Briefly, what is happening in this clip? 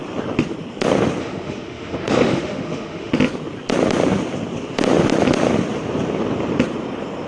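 A 100-shot, 1.25-inch firework cake (SLK C205 'Фейерверк-100') firing shot after shot.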